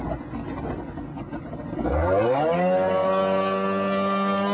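Wildcat Picklefork personal watercraft's Cuyuna two-stroke engine idling with a low, uneven rumble, then about two seconds in the throttle opens and it revs up in a quick rising whine. It then holds a steady high pitch as the craft pulls away.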